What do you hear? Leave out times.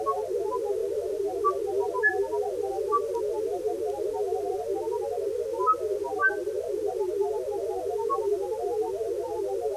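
Gamma spectrometer's audio output: a dense random patter of low blips with scattered higher pips, the low sound mostly from technetium-99m gamma rays in a patient and the high pips from natural background radiation.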